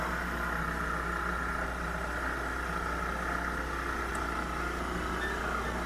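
Corded jigsaw running steadily, its blade cutting a rounded corner into a plywood panel.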